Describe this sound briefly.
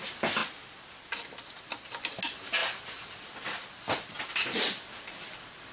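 Irregular clicks and knocks of hand tools on the engine as the crankshaft is turned over by hand, bringing number one cylinder up toward top dead centre on compression.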